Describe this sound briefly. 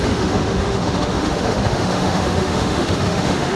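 Bamboo train (norry) running along the rails: a steady engine and rattling rumble from the moving platform and wheels, broken by a few sharp clacks.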